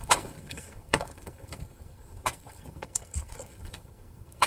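Small wooden fishing boat on the sea: a low, steady rumble of water around the hull, with about four sharp knocks or clicks spread through it.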